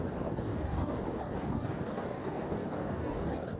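Strong hurricane wind buffeting the camera's microphone in a dense, steady rush.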